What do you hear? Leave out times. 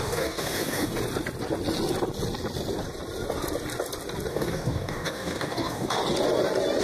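Outdoor background noise: a steady wash of wind with faint voices of people around.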